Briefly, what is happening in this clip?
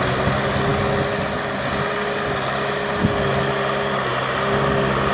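A Kubota M6040 tractor's diesel engine running as it pulls a trailer through deep paddy mud.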